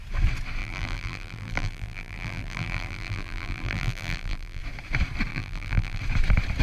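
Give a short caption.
Mountain bike ridden over snowy, rough moorland: wind rumbling on the microphone and the bike rattling and knocking over the bumps.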